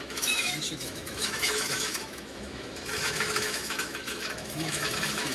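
Plastic lid taken from a dispenser stack and pressed down onto a filled paper soda cup, crackling and clicking in two bursts, over a steady low hum.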